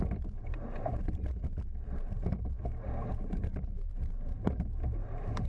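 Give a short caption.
Racing rowing boat under way: water rushing along the hull under a steady low rumble, with repeated sharp clicks and knocks of the oars and rigging as the crew takes strokes.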